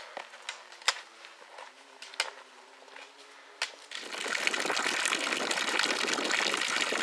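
Scattered sharp taps of trekking poles and boots on a stony trail. From about three and a half seconds in, a loud, steady rush of gushing water takes over.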